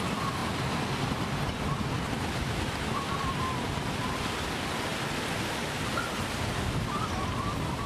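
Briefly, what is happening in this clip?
Strong, steady wind blowing hard, with a faint wavering whistle now and then.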